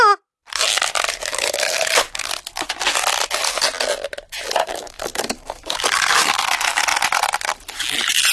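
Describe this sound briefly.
Close, rough rustling and scraping of hands rubbing and pressing over a face in a facial massage, in irregular strokes with short pauses.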